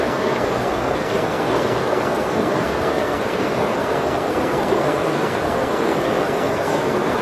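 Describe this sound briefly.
Shallow river running over rocks and riffles: a steady rush of flowing water.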